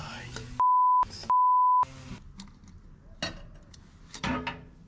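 Two short censor bleeps, each a steady 1 kHz tone, blanking out swearing about a second in. Then a few sharp clicks and knocks.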